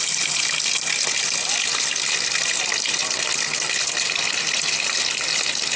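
Steady rush of running water, an even hiss without breaks.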